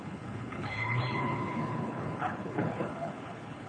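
A car engine running as the car drives up and stops, with a steady high whine for about a second and a half. A couple of sharp clicks follow as the car door is opened.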